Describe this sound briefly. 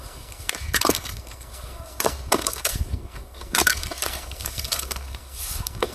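Fiskars splitting axe chopping firewood on a stump block: repeated sharp strikes, spaced irregularly, as rounds split apart, with split pieces knocking against the block and the pile.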